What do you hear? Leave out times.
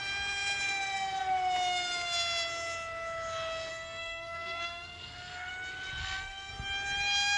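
Electric motor and propeller of a 3D-printed RC canard plane whining overhead, a high tone that wavers in pitch with throttle.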